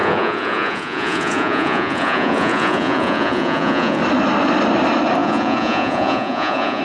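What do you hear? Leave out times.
Kawasaki P-1 maritime patrol jet's four IHI F7-10 turbofans heard as the aircraft flies past overhead.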